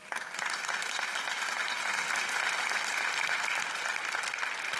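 Crowd applauding, starting about a third of a second in, with a few louder single claps standing out later on.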